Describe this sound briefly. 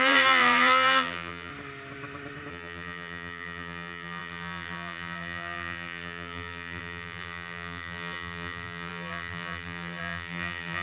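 Two-stroke snowmobile engines running.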